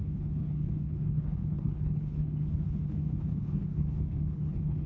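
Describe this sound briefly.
Cabin noise inside an Airbus A320-232 taxiing after landing: a steady low drone with a strong constant hum, from the engines at taxi power and the cabin air system.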